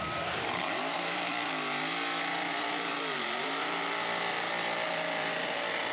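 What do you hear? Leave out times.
Supercharged big-block V8 mud-truck engines at high revs.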